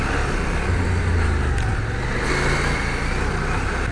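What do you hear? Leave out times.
Adventure motorcycle's parallel-twin engine running and revving up and down several times while riding a rough dirt trail, over steady wind and road noise on the helmet microphone.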